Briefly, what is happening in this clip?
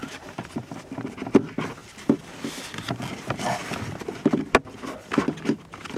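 A new pleated cabin air filter is worked by hand into its plastic housing. There is irregular rustling and scraping of the paper pleats against plastic, broken by many sharp clicks and knocks.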